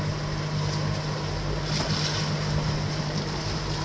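Steady low hum of a fishing boat's engine or onboard machinery, with wind on the microphone and water noise over it; the hiss swells about two seconds in.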